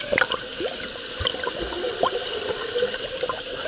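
Swimming-pool water heard from below the surface: a steady muffled hiss with scattered bubble pops, gurgles and short chirps. A splash comes right at the end as the camera breaks the surface.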